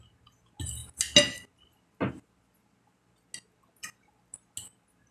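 Metal fork clinking and scraping against a clear glass plate while food is picked up, several sharp clinks, the loudest a little over a second in, then a few faint ticks.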